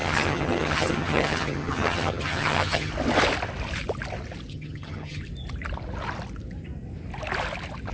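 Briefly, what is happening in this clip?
Water and wind noise at the edge of a shallow tidal channel, with wind gusting on the microphone.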